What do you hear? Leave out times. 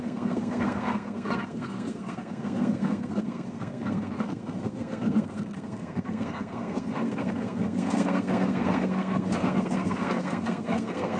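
Inside a moving coach bus: the engine's steady drone and road noise, with frequent small rattles and clicks from the cabin fittings.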